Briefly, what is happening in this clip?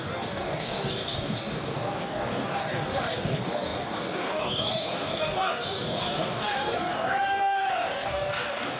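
A basketball dribbled on a hardwood gym floor during play, with sneakers squeaking and players calling out, in a large gym.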